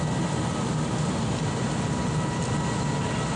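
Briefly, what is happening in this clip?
Fire engines' diesel engines running steadily to drive their water pumps for charged hose lines: a continuous low rumble with a thin steady whine above it.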